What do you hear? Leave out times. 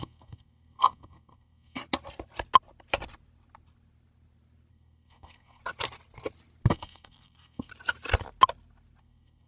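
Polypropylene corrugated plastic sheet handled with gloved hands on a cutting mat: scattered sharp clicks and taps, with short scraping rustles in between.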